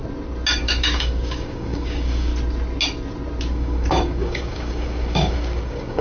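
Fork, plate and a glass wok lid being handled: a series of sharp clinks and knocks, a quick cluster about half a second in and single ones spread through the rest.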